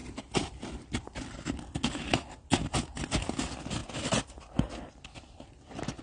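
Footsteps crunching in snow: a Great Dane's paws stepping about close by, an irregular run of short crunches.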